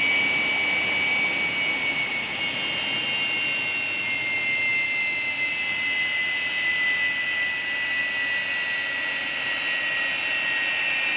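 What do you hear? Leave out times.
Turbine engine running on a test stand: a steady roar with a high compressor whine.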